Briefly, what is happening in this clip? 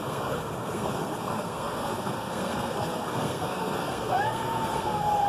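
Shallow river rushing over rocks and a small cascade, a steady hiss of water.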